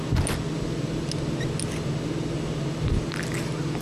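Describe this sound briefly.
A long-haired cat nuzzling and sniffing the camera up close. Its face and fur brush and bump against the camera, giving scattered small clicks and two soft bumps over a steady low hum.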